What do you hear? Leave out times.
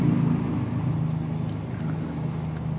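A low, steady engine hum.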